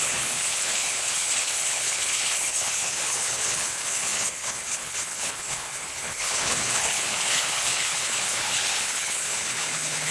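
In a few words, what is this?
angle grinder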